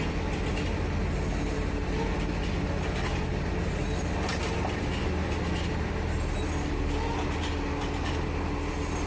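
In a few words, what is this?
telehandler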